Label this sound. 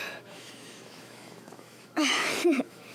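voice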